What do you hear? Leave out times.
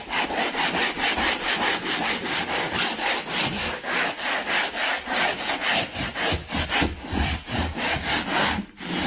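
Stiff hand brush scrubbing fabric sofa upholstery in fast, even back-and-forth strokes.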